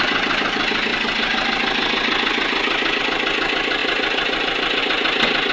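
Fiat 640 tractor's diesel engine running steadily with an even, rapid beat.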